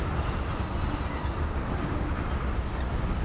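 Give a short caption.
Freight train of tank cars rolling slowly past: a steady rumble of steel wheels on rail, broken by frequent clanks and clicks, with brief high wheel squeals now and then.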